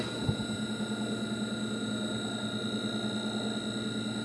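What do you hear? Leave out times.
Metal lathe parting off a small turned engine head.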